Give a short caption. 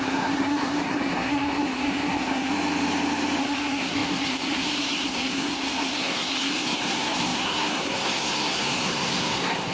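Komatsu PC200 hydraulic excavator's diesel engine running steadily under working load as the boom and bucket move through garbage.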